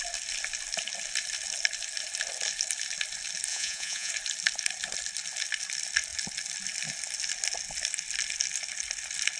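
Underwater reef ambience heard through a submerged camera: a steady, faint hiss with many scattered small clicks and crackles, and a few soft low thumps.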